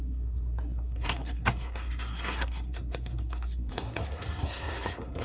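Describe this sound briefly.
Sticker sheets and clear plastic binder sleeves being handled.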